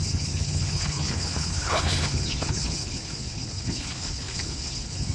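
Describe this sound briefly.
Light clicks and taps of wild plums being handled and dropped into a shallow woven tray, over a steady low outdoor hum.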